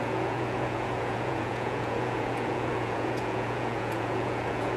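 A steady low mechanical hum, with a few faint short clicks as an onion ring is eaten.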